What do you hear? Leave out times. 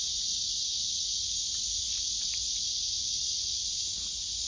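Insect chorus.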